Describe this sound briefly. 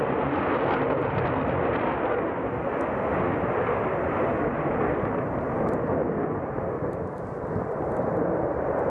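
Eurofighter Typhoon jet fighter's twin turbofan engines, a loud continuous jet noise as it flies its display.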